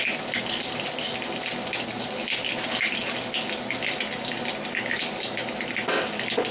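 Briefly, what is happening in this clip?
Stuffed chicken breast searing in hot oil in a nonstick skillet.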